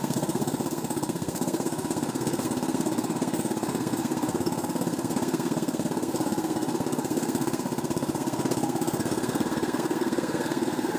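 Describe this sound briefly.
Small petrol engine driving a sugarcane juice mill, running steadily at a constant speed with the mill's rollers turning.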